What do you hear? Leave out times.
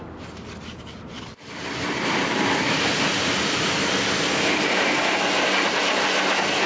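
Pressure washer spraying water onto a brake rotor and caliper: a loud steady hiss of the jet with a steady hum beneath.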